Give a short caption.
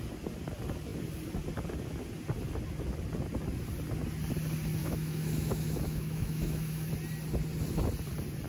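Motorboat under way on open water: the engine runs with a steady low hum, heavy wind buffets the microphone, and water spray and splashing come off the hull.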